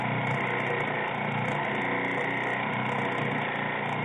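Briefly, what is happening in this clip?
Corded reciprocating saw running steadily as its blade cuts through a tire at the rim.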